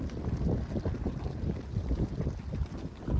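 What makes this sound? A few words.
wind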